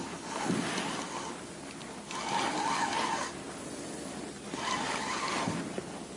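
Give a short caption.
Spinning reel being cranked in several bursts, a scratchy rasping whir of the rotor winding in braided line under the load of a hooked zander.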